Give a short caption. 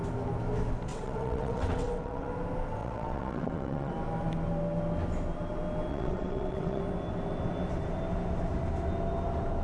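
Electric traction motor of a RAC EV Race 150 electric bus whining as the bus gathers speed, the whine rising slowly in pitch over a steady rumble of road and tyre noise heard inside the cabin.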